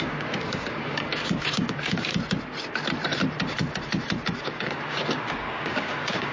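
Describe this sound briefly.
Sharp metal clicks and taps from a hand tool worked in the boat steering wheel's centre hub.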